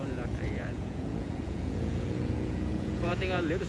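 Steady low rumble of motor traffic, with a vehicle engine audible through the middle. Bits of a man's voice come in near the start and near the end.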